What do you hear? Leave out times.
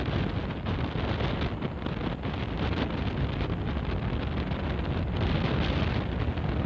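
Wind rushing over the microphone of a moving Yamaha sport motorcycle, with engine and road noise beneath.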